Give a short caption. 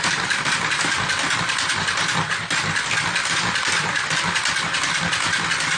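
Carrera Go slot car's small electric motor whirring as it laps the plastic track and loop, with a fast rattle from the car running over the track.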